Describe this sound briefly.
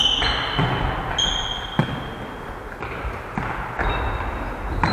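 Indoor futsal play in a reverberant sports hall: several short, high squeaks of indoor shoes on the hall floor, with the sharp knocks of the ball being kicked and bouncing.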